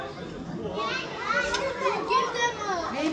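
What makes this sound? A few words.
children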